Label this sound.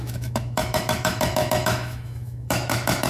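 hammer tapping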